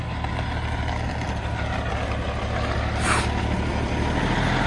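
Heavy-duty Peterbilt tow truck's diesel engine running at low speed as the truck creeps up, getting louder near the end as it comes closer. A brief high hiss cuts in about three seconds in.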